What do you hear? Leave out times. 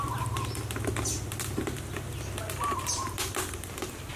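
Cleaver chopping lemongrass and red chillies on a thick wooden chopping board.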